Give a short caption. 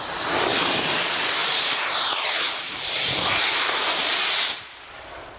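Estes D12-3 model rocket motor firing on a mousetrap car.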